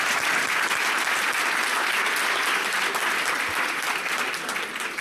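Audience applauding, a dense clapping that slowly dies down toward the end.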